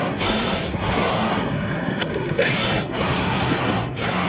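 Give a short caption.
Rapid, forceful breathing in the F-16 pilot's oxygen mask, picked up on the cockpit intercom.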